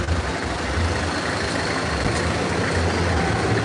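Motor vehicle engine idling close by, a steady low rumble.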